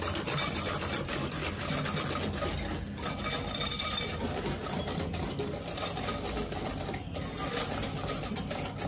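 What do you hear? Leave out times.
Wire whisk beating eggs and sugar in a glass mixing bowl: a steady, rapid scraping and clinking of the wires against the glass.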